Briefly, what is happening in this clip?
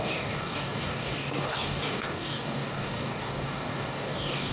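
A steady high-pitched insect drone, with scattered short chirps, falling sweeps and quick runs of clicks over it.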